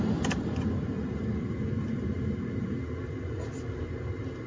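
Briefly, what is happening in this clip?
Bryant gas furnace running as it restarts.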